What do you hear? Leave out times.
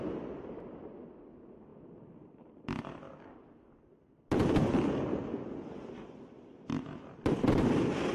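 A 215-shot firework cake firing.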